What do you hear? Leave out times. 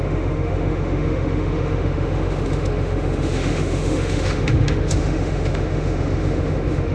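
An engine idling steadily, a low even rumble.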